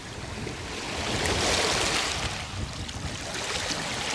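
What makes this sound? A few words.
sea waves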